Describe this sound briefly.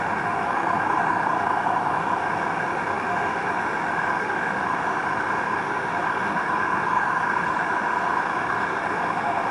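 Steady, muffled mechanical hum recorded underwater.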